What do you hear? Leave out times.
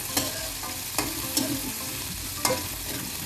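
Diced potatoes and carrots sizzling in hot oil in a wok as they are stir-fried.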